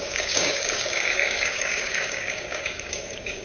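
A steady hiss of background noise, with a faint voice beneath it.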